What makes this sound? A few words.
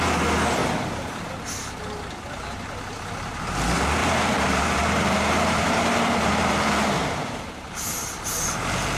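wheel loader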